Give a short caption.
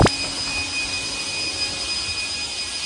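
A cordless stick vacuum cleaner runs with a steady high whine.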